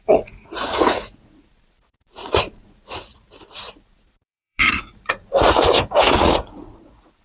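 Chow mein noodles being slurped into the mouth, with chewing: a string of short sucking slurps, the loudest two close together near the end.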